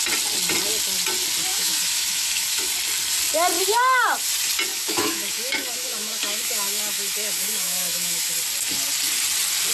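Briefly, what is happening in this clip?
Prawns sizzling as they fry in oil in a flat black pan, with a steel spatula scraping and stirring them in the pan.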